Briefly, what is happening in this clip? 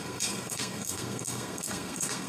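Steel spoon stirring and scraping wet mustard paste in a tea strainer over a steel bowl: irregular light metal clicks and scrapes.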